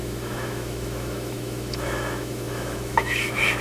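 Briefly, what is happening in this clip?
Long slicing knife sawing through a smoked beef brisket on a cutting board.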